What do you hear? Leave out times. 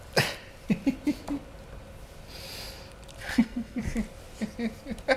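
Puppies playing on a person's face and chest: snuffling and snorting breaths with a couple of sharp knocks and short grunting sounds.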